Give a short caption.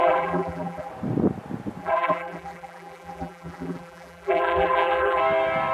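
A BNSF diesel locomotive's multi-chime air horn sounding four blasts, long, long, short, long: the grade-crossing signal pattern. The locomotives' engines rumble underneath.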